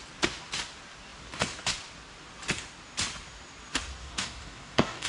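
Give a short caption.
Machete strokes chopping through undergrowth.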